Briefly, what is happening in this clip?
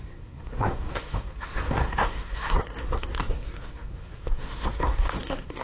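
A book being handled: pages rustling and flipping, with irregular knocks and bumps as it is moved on a table and lifted.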